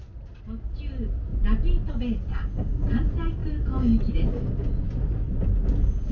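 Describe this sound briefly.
Nankai rapi:t electric express train heard from inside the carriage, a steady low rumble as it runs.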